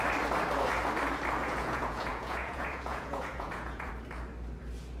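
Audience applause, fading out near the end.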